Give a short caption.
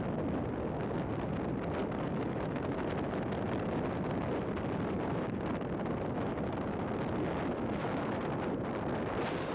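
Wind rushing over the microphone on a moving Kawasaki Barako motorcycle, mixed with its running engine and road noise.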